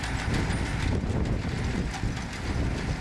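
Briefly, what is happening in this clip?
Kubota compact tractor engine running steadily under load, driving a PTO-driven rotary row tiller that churns through soil.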